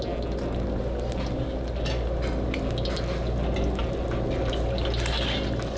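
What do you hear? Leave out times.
An egg frying in hot oil in a wok: a steady sizzle with many small crackles over a steady low rumble.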